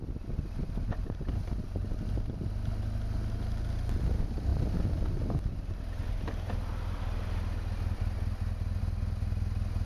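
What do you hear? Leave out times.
BMW R1200 GS flat-twin motorcycle engine running on the move, recorded by a camera mounted on the bike, with a heavy low rumble of wind on the microphone.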